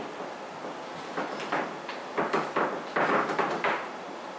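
A cluster of short scrapes and light taps between about one and four seconds in, from kittens scampering and playing on a hardwood floor.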